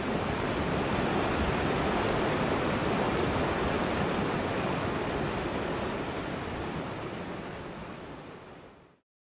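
River rapids rushing over rocks: a steady wash of whitewater that swells in, holds, then fades out and stops shortly before the end.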